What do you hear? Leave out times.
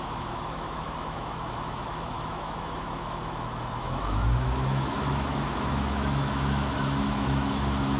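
ScotRail Class 170 Turbostar diesel multiple unit idling at the platform.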